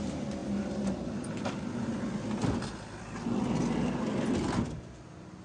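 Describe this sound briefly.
Toyota HiAce sliding door worked by its outside handle, rumbling along its track as it is slid open and shut.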